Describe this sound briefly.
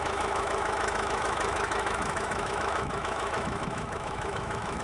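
Caterpillar D7 crawler bulldozer's diesel engine running steadily, with small rises and falls in level while the blade is worked on its old hydraulics.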